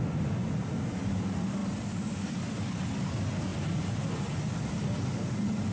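Passenger coaches of a steam-hauled train rolling past on the departure, wheels on the rails making a steady low rumble. A hiss swells briefly about one and a half seconds in, with steam escaping from under the coaches.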